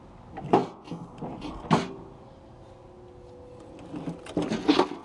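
Steel mowing deck of a Walker mower being pulled off the tractor, metal clanking against metal: a sharp clank a little under half a second in, another about one and a half seconds in, then a quick run of knocks near the end.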